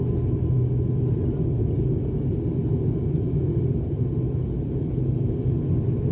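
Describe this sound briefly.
ATR turboprop's engines and propellers heard from inside the cabin while the plane taxis: a loud, steady drone with a low hum and a faint high whine.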